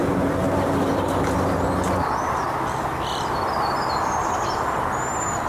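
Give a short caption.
Outdoor ambience: a steady hiss.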